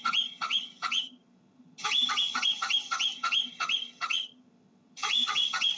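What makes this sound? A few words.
marmot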